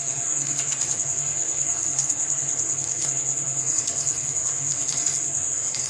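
A steel spoon scraping and clicking softly inside a peeled round gourd (tinda) as its seeds are scooped out, a few faint ticks. Under it, the loudest sound is a steady high-pitched shrill drone with a fine pulse, over a low steady hum.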